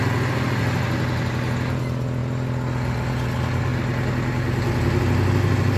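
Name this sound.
truck engine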